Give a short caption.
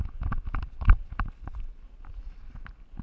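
A chocolate Labrador running through forest undergrowth, heard through the camera strapped to its body: quick irregular thumps of its strides jolting the mount, with brush rustling.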